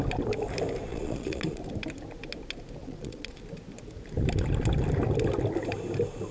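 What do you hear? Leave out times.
Scuba diver's regulator exhaust bubbles heard underwater.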